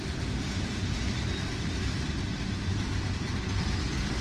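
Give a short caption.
Empty steel gondola cars of a freight train rolling past on the rails: a steady rumble of wheels on track with a faint high squeal.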